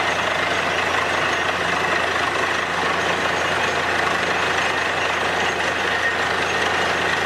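Truck-mounted borewell drilling rig running steadily under load while muddy water gushes up out of the bore around the drill pipe. The result is a loud, even rushing noise over a low, constant hum.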